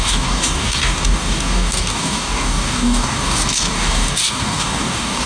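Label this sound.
floral tape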